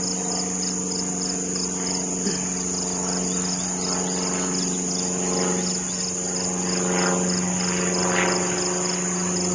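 Honey bees buzzing around an open hive, a steady low hum, with a few louder passes of single bees near the microphone later on. Behind it runs a constant high, pulsing insect trill.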